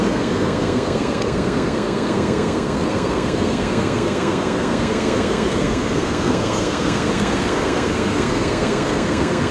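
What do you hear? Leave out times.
Rushing whitewater of a mountain headwater stream pouring over boulders in a small cascade: a steady, unbroken rush.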